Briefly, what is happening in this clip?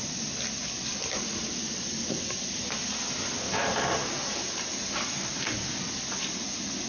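Sunlife multivitamin effervescent tablet fizzing in a glass of water: a steady hiss of carbon dioxide bubbles from the citric-acid reaction, with scattered faint pops.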